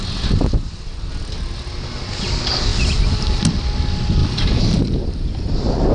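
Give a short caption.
Wind rumbling on the microphone of a camera riding along on a moving bicycle, with a few sharp knocks and rattles from the bike over the road surface.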